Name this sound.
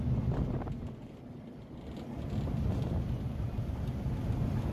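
ferry wake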